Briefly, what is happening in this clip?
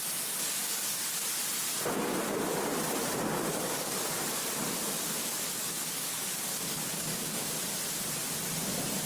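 Heavy rain pouring steadily, a constant hiss.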